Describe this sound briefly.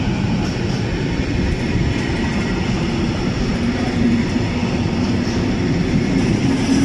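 Intermodal freight train's wagons rolling past: a continuous steady rumble of wheels on rail.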